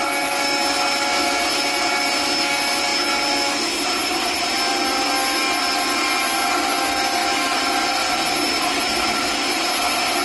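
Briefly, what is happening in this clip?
Experimental electroacoustic drone: a dense, steady hiss with several sustained tones layered over it. The set of tones shifts a few times.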